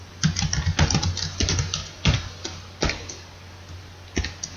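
Typing on a computer keyboard: a quick run of key clicks for a few seconds, then a pause and a couple more clicks near the end.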